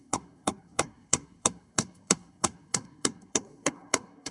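Hand hammer striking a roofing nail steadily, about fourteen blows at roughly three a second, tacking a soffit panel up into the wooden framing of a roof overhang.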